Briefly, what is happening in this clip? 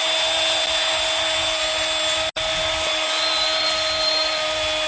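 A football commentator's long, drawn-out goal shout held on one steady note over a cheering stadium crowd.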